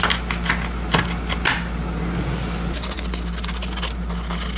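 A few sharp plastic clicks as a BMW instrument cluster's fuel gauge is handled and worked free of the circuit board, the loudest about two seconds in, followed by a faint hiss of fine sandpaper rubbing on the gauge's terminal posts to clean off corrosion.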